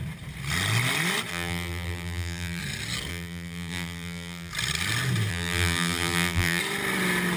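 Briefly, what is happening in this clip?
Demolition derby car's engine, heard from inside the cabin, revving hard and easing off over and over.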